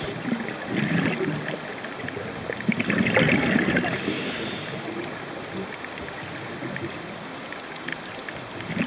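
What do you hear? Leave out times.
Scuba diver breathing underwater through a regulator.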